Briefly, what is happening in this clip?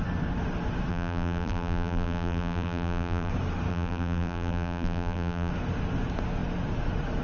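Light rail train running, a steady rumble with a low, even hum.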